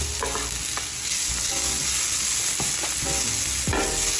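Diced onions sizzling in hot olive oil in a nonstick frying pan, with a slotted spatula scraping and tapping against the pan as they are stirred. A few sharp knocks from the spatula stand out over the steady hiss.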